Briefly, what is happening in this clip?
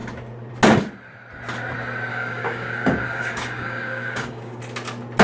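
Cordless framing nail gun driving nails into a wooden ceiling brace.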